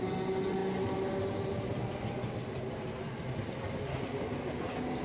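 Class 455 electric multiple unit moving past along the platform: a steady traction-motor whine made of several tones over the rumble of wheels on rail, with a few clicks over rail joints around the middle and a tone rising slightly near the end.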